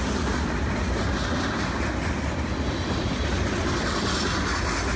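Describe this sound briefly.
Freight cars of a long train (tank cars, boxcars and covered hoppers) rolling past close by: a steady rumble of steel wheels on rail with clickety-clack over the rail joints, and a faint squeal of wheels at times.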